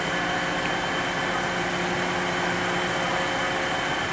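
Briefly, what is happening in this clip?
Diesel engine of a fire service aerial platform truck running steadily.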